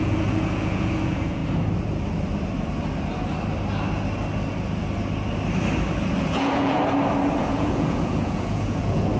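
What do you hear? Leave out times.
Heavy diesel engine running steadily, its hum echoing in a ship's enclosed vehicle deck.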